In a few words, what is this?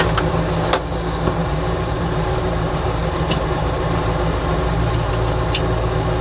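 airplane engine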